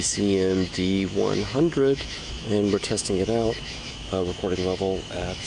Soundscapes > Urban
AMBSubn-Summer Hot Summer Night in Backyard, cicadas, crickets, midnight QCF Cincinnati Ohio Sony D100
Hot Summer Evening in neighborhood park, Cincinnati, OH.
ambience, field-recording, park